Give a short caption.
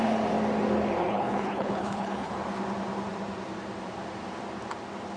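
A vehicle towing a boat trailer drives by on the highway.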